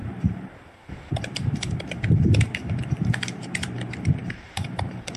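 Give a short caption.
Typing on a computer keyboard.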